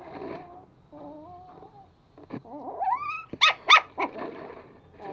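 Two Pomeranian puppies play-fighting, growling and whining, with a rising whine and then two sharp high yips about three and a half seconds in.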